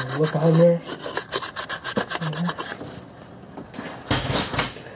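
Wet 1500-grit sandpaper rubbed over the engine's thermostat-housing hose sealing surface in quick short strokes, cleaning off hose rot. The rubbing stops about three seconds in, and a brief burst of noise follows near the end.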